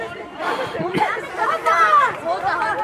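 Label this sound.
crowd voices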